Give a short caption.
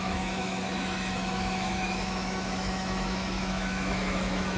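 iHome AutoVac Eclipse robot vacuum running on a hardwood floor with a steady motor and brush hum.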